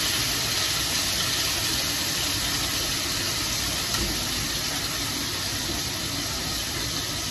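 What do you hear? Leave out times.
Chicken pieces frying in hot oil in a skillet, a steady sizzle that slowly dies down as the pan cools.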